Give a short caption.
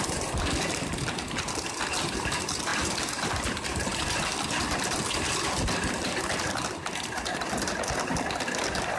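Heavy rain drumming on a window eave and straight onto the body of the recording phone: a loud, dense, unbroken patter of countless drop impacts.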